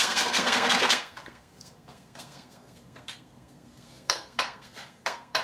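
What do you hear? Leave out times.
Quick back-and-forth scraping of a hand tool against a car headliner board, rasping off the crumbling old foam backing. It comes in long runs of rapid strokes, with two pauses where only a few scattered strokes are heard.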